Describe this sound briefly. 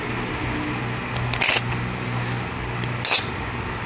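Silver half dollars clinking against each other and their clear plastic coin tube as the stack is slid out into a hand.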